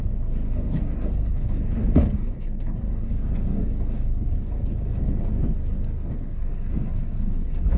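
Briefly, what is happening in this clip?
Small boat's outboard motor running steadily, with wind buffeting the microphone and a few sharp knocks as the pot gear is handled on deck.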